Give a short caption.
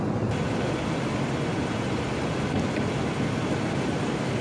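Car engine running steadily at low revs, with a few faint clicks along the way.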